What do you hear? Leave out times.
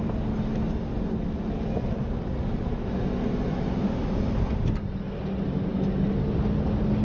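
Toyota Land Cruiser 100 series engine pulling steadily under load as the truck climbs a steep dirt track, with tyre and road noise beneath.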